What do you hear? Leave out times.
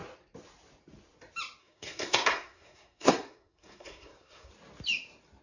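Cardboard and plastic packaging of a flat-pack shelving unit rustling and scraping as it is unpacked and the parts taken out, in uneven bursts with a few short squeaks.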